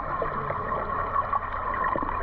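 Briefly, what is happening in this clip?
Muffled underwater sound of a swimmer moving through a pool, with faint gurgling.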